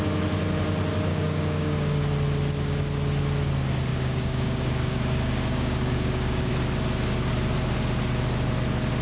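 Motorboat engine running steadily at speed over a loud rush of water and wind; its pitch drops slightly a little under four seconds in.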